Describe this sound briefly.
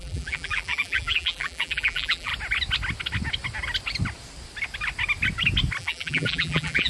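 Stripe-throated bulbul calling at a decoy cage.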